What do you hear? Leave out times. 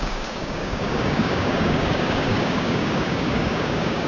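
Steady rush of a mountain stream.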